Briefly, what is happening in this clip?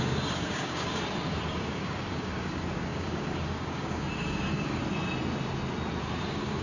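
Steady background road-traffic noise.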